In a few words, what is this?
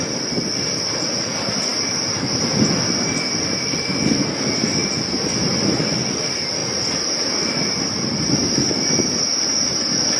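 insects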